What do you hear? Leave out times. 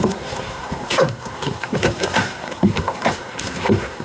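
Roof work on a bare wooden plank deck: irregular sharp hammer knocks and taps, with footsteps on the boards.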